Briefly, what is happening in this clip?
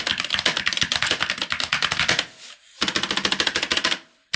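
Keychron K8 mechanical keyboard with Keychron brown optical tactile switches being typed on fast.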